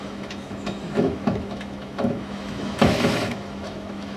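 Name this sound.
cordless driver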